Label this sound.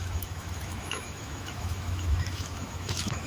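ambient noise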